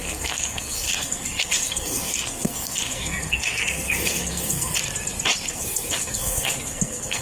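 Rural outdoor ambience: a steady high insect buzz with birds chirping, broken by scattered sharp taps and clicks at uneven intervals.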